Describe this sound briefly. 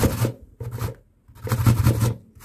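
Peeled apples being grated by hand on a metal box grater.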